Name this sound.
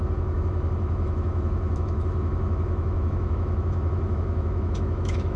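truck engine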